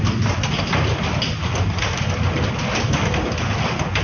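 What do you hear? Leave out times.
Steady, dense patter of rain falling on surfaces, with a low steady hum underneath.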